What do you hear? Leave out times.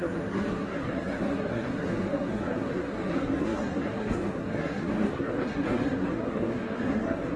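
Moscow Metro train running through a tunnel, heard from inside the car: a steady loud rumble of wheels on rails.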